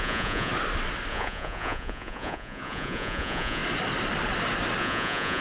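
Sea waves washing onto the beach, the wash easing off about two and a half seconds in and then building again.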